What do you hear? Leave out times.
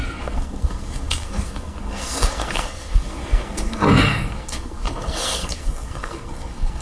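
Close-up chewing and mouth noises of people eating rice with their hands, with scattered soft clicks and a few short louder bursts.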